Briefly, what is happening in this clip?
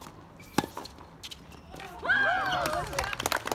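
Tennis rally on a hard court: tennis balls are struck by rackets and bounce on the court, making sharp, irregular pops.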